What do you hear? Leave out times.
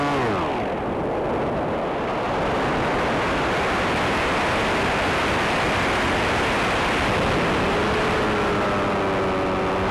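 Onboard-mic sound of an MS Swift 2 RC plane's Turnigy 1100kv brushless motor and propeller, loud and close.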